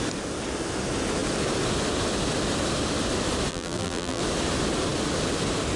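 Steady rushing of water at a river weir running high after rain, an even hiss with no distinct events.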